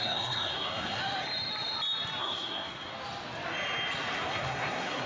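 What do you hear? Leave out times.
Echoing volleyball hall: crowd chatter from many courts with the thumps of volleyballs being bounced and hit.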